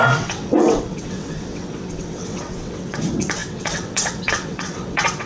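Close-up mouth sounds of eating: an uneven string of short wet clicks and lip smacks over a couple of seconds.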